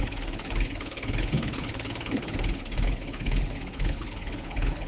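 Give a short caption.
Mahindra 475 DI tractor's diesel engine running with a pulsing beat.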